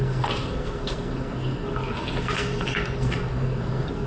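Soft, wet chewing and mouth smacks from eating raw fatty toro tuna sashimi: a scattering of short clicks and squishes over a steady low hum.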